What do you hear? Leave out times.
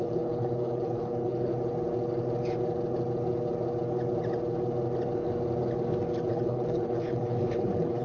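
Steady hum of several constant low-to-mid tones, with scattered bursts of quick, high chips from hummingbirds squabbling at the feeder.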